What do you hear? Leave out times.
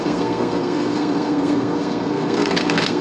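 A steady mechanical hum runs throughout.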